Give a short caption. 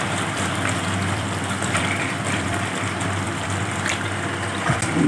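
Curry paste sizzling steadily in a hot wok, fried until its oil has split out, as raw chicken pieces go in, with a couple of light knocks of chicken and spatula against the pan.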